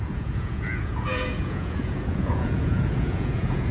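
Steady low rumble of vehicle engines and traffic, with a short horn toot about one and a half seconds in.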